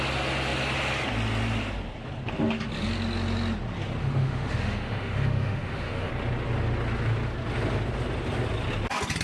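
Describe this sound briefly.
A vehicle engine running.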